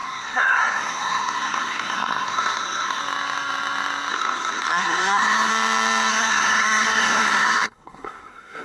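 An engine running steadily, its pitch rising about four and a half seconds in as it speeds up and then holding there, before it stops abruptly. A brief loud pitched cry about half a second in.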